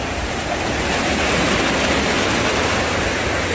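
Ocean surf breaking on the beach: a steady roar of rushing water that swells about halfway through.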